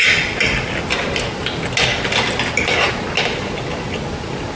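A fork clicking and scraping against a serving tray as food is picked up: a loud scrape right at the start, then scattered sharp taps for about three seconds and one more near the end.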